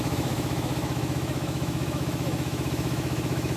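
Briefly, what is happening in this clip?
Engine of a wooden motorboat running steadily under way, its even drone unchanged throughout, over a constant rush of water splashing along the hull.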